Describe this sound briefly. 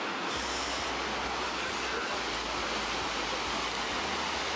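Steady rush of water from Niagara's Horseshoe Falls, a dense unbroken noise.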